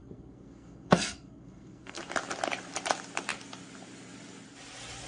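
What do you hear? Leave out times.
Chef's knife chopping tomatoes on a wooden cutting board.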